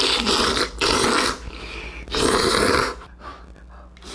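A person slurping thick noodles from a bowl in loud, long noisy pulls: three slurps in the first three seconds, then another starting near the end.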